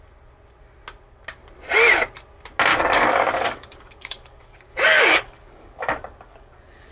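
Power drill run in short trigger bursts: two quick spins that fall in pitch as they wind down, and one held for about a second, with a few light clicks and knocks in between.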